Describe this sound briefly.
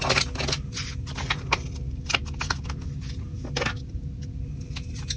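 A pen scratching in short strokes on a paper sticky note, with light rustles and small taps as the note is handled, over a faint steady low hum.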